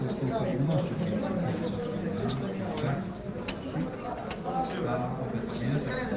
Congress Center, Katowice, Poland - (100 BI) IEM Masters
Binaural recording of a walk through a Katowice Congress center during an IEM Masters event.
Recorded with Soundman OKM on Sony PCM D100
województwo śląskie, Polska, 5 March, ~14:00